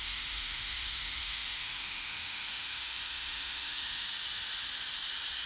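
Power sanding a wooden bowl as it spins on a lathe: a foam-backed sanding disc on a handheld drill pressed against the wood makes a steady hiss, with the thin high whine of the tool running through it.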